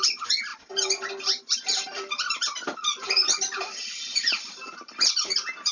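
Chalk squeaking against a blackboard wall while drawing: many short, high squeaks in quick succession, with brief pauses about a half and one and a half seconds in.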